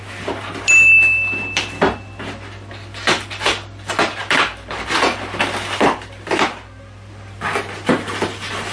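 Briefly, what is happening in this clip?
A cardboard shipping box being opened by hand: scattered knocks, clicks and scrapes as the packing tape is cut.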